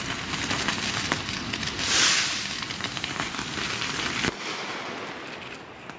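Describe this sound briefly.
Ground-novelty fireworks burning, their sparks spraying with a steady hiss.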